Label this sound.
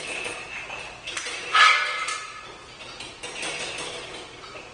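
taps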